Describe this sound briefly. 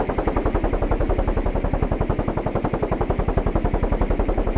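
Helicopter rotor blades chopping in a fast, even beat.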